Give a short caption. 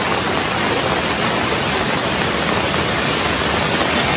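Flash-flood water rushing in a torrent along a street.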